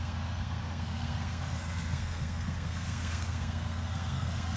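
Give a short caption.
A John Deere 3350 diesel tractor engine runs steadily with a low drone while the tractor pulls a Zmaj 222 corn picker through the rows. It grows slowly louder as it comes closer.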